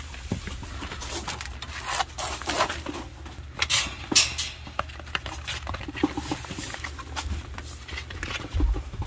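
Baby chinchillas scampering and scuffling, small feet pattering and scratching on the floor in irregular light rustles and clicks, with a few low thumps near the end.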